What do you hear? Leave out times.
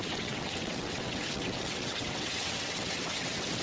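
Steady running noise of a train hauled by Class 35 Hymek diesel-hydraulic locomotive D7076: a constant rush of wind and wheel noise at an open window.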